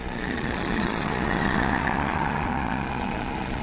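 Road traffic: a car going by on the road, its tyre and engine noise swelling through the middle and easing again.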